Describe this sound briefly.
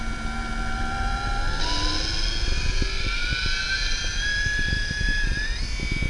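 Whine of a radio-controlled model's electric drive and propellers heard underwater: several tones rise in pitch in steps as the motor speeds up.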